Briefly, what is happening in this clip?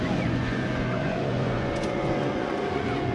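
An engine running at a steady speed, an even low drone.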